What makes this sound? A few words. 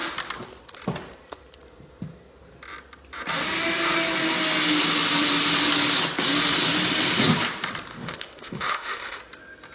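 power drill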